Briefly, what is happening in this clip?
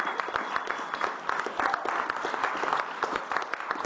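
A roomful of people applauding.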